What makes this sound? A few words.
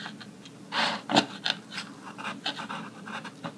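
packaging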